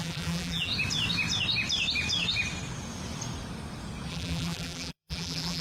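A songbird calls a quick run of about eight falling whistled notes, roughly four a second, over a steady low background hum. The sound cuts out for a moment about four and a half seconds in.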